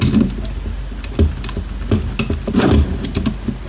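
Small clicks and knocks of thin pliers and fingers working a cable connector loose from under a 3-inch floppy drive's circuit board, with a few louder taps about a quarter second in, midway and around three seconds in.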